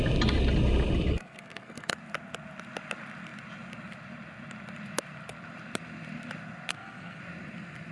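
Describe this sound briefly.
Main battle tanks driving over muddy ground: a steady, loud engine and track rumble.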